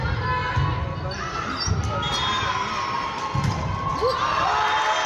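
Crowd of spectators cheering and high voices shouting, swelling about halfway through, with several dull thumps underneath.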